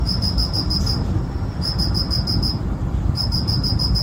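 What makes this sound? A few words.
insect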